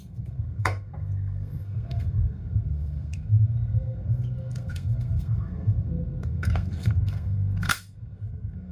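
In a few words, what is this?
airsoft pistol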